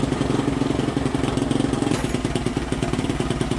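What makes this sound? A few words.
motorcycle engine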